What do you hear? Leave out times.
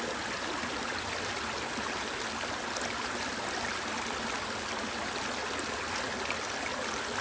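Shallow rocky stream running over stones and through small riffles: a steady rush of water.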